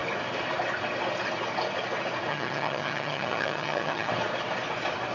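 Steady rain, with water running and dripping from leaky gutters; a few sharper drips stand out near the end.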